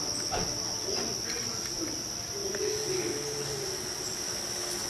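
Steady, high-pitched insect trill that runs on without a break, with faint scattered clicks beneath it.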